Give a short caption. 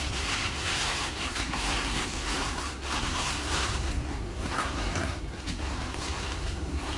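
White packing paper crinkling and rustling as hands unwrap a stone packed in it, a steady run of small crackles.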